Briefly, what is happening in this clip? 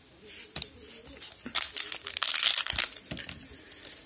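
Foil wrapper of a 2021-22 Upper Deck Series One hockey card pack crinkling and tearing open.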